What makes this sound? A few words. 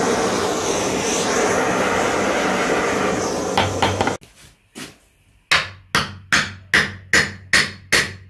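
hammer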